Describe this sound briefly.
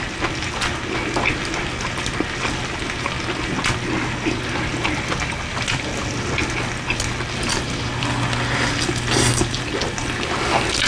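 Close-miked eating: wet chewing of lettuce wraps and mouth sounds, with scattered sharp clicks from chopsticks and plastic containers, over a steady faint hiss.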